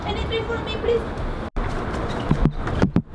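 Steady outdoor background noise picked up by a handheld camera being carried, with a few footsteps and handling knocks around two and a half to three seconds in; the sound cuts out briefly a little under two seconds in.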